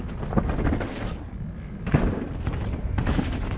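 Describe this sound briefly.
Nukeproof Mega RS mountain bike descending a wet, rocky trail: tyres rolling over mud and stones, with frequent knocks and rattles from the bike over the bumps. Wind buffets the helmet-mounted microphone throughout.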